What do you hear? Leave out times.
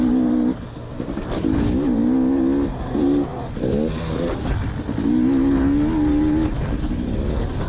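KTM dirt bike engine revving up and dropping back again and again as it is ridden hard around a motocross track, heard close up from a camera on the rider.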